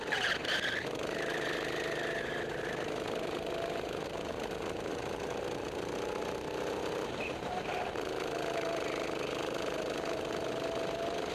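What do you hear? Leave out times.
Go-kart engine running under load, heard from the driver's seat, its pitch rising and falling with the throttle through the corners.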